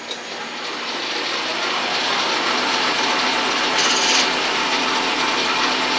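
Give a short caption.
Small metal lathe spindle spinning up and running steadily while a carbide CCMT insert turns the outside diameter of a free-cutting steel bar.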